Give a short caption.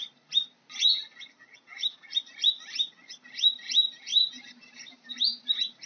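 Guinea pig squeaking.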